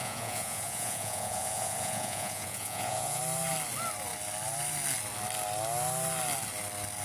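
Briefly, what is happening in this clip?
Shindaiwa 2620 two-stroke string trimmer running at high revs as it cuts through tall grass.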